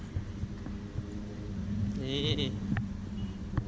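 Steady low background rumble, with a man saying one short word about halfway through.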